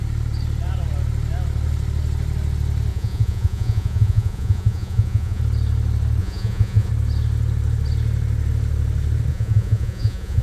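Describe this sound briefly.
Porsche 911 flat-six engine idling steadily, with a few brief, slight rises in revs.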